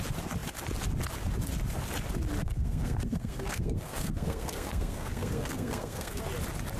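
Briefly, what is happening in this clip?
Wind noise rumbling on a handheld camera's microphone while several people walk across a grass field, their footsteps and the jostled camera making many small knocks, with faint indistinct voices.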